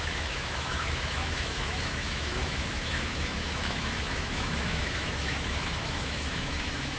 碧雲寺竹林生態池, Hsiao Liouciou Island - Water sound
Water sound
Zoom H2n MS +XY
1 November 2014, ~15:00